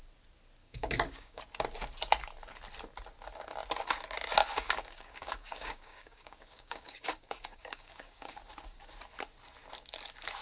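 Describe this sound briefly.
Wrapper tearing and crinkling as a sealed box of baseball cards is opened, with foil card packs crinkling and clicking as they are handled and taken out, in a series of irregular crackles.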